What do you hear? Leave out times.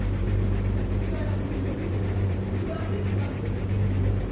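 Red coloured pencil shading on paper in quick back-and-forth strokes, a continuous scratchy rubbing of the lead.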